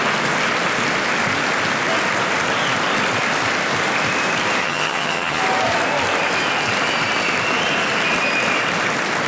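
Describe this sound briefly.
A large audience applauding, steady and continuous.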